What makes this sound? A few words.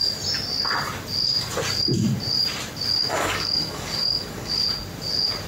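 cricket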